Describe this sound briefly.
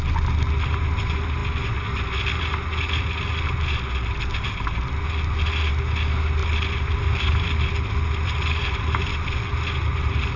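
Steady low rumble of a car driving on the road: road and wind noise, with faint steady tones above it.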